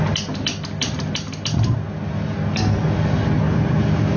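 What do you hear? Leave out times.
Hand-held piezo spark lighter clicking at a gas hob burner: a quick run of about seven sharp clicks.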